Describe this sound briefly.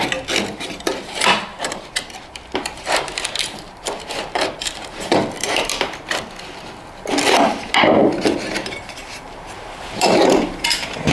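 A small steel disc for a stove air valve being bent by hand with pliers and a prying tool: metal scraping and clicking as the cut tabs are worked up and twisted.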